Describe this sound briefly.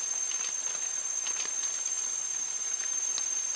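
Rainforest ambience: a steady high-pitched insect drone over an even hiss.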